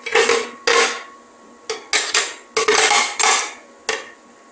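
Metal spoon scraping and knocking against the inside of a blender jar, digging out blended pepper-and-spice paste: a string of short scrapes and clatters, about nine in all.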